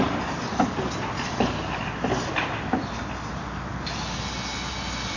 nailgun echo at Adam-Klein-Str., Nürnberg/Muggenhof